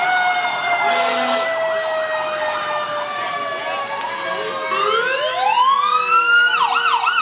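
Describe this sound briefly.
Two emergency-vehicle sirens: a fire truck's wail slowly falling in pitch.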